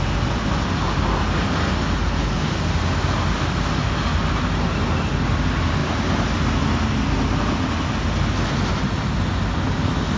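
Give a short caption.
Heavy demolition excavators running with a steady low rumble as a steel-framed factory is pulled down.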